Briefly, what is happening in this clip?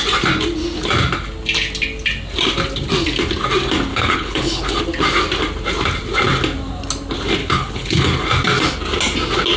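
Hands kneading and squeezing wet grated coconut in a mesh strainer over a plastic basin: irregular squelching, rustling and small knocks against the basin.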